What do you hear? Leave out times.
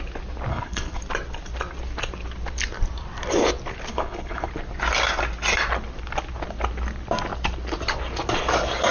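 Close-miked eating: a person slurping wide Chinese glass noodles and chewing, with many small wet clicks and a few louder slurps spread through.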